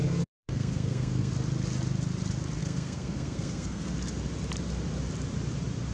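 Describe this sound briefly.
A steady low hum over a background hiss.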